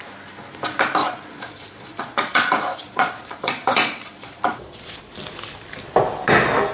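Wooden spatula stirring thick risotto in a nonstick frying pan, with irregular scrapes and knocks against the pan. About six seconds in comes a louder, ringing clank as the pan is lifted off the gas hob's grate.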